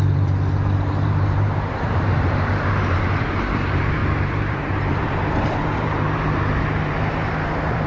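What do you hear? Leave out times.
Road traffic: cars running and passing close by amid a steady hiss of road and wind noise, heard from a moving bicycle.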